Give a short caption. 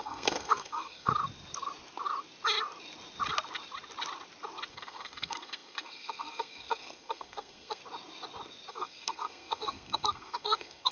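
Chukar partridges calling: runs of rapid, repeated clucking notes throughout.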